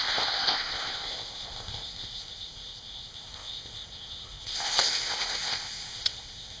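A hooked channel catfish being hauled out of a pond through tall grass: splashing at the water's edge and grass rustling, with a sharper splash and rustle about four and a half seconds in.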